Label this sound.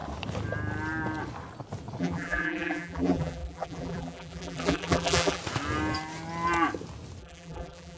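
cow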